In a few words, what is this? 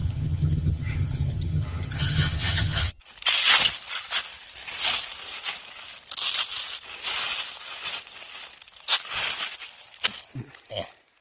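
plastic crinkling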